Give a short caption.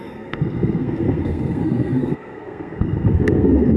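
Muffled, churning underwater water noise picked up by a camera sealed in an underwater housing.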